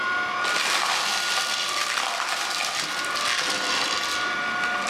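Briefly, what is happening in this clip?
Tineco A11 Hero cordless stick vacuum running on standard suction with a steady high whine, its carpet brush roll sucking up Cheerios with repeated spells of crunching and rattling.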